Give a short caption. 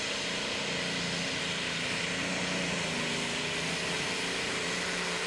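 Engine of a modified tractor-pulling tractor under full throttle while it pulls the weight sled, with a loud exhaust roar.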